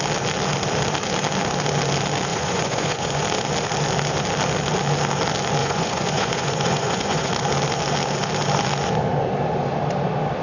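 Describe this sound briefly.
Flux-cored wire-feed welding arc from an ESAB Rebel 235ic at about 167 amps and 27.5 volts, running steadily while filling a 3/8-inch groove joint.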